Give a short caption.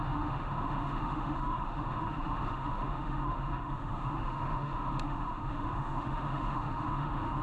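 Steady wind and road noise on a camera mounted on the handlebars of a road bike riding in a race bunch.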